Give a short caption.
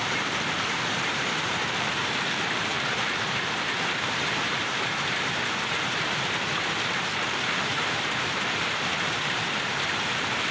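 Steady, loud din of many power looms running in a weaving shed, a dense unbroken clatter with no single stroke standing out.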